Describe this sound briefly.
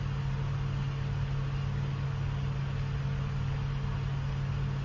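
A steady low hum with an even hiss over it, running unchanged with no other events.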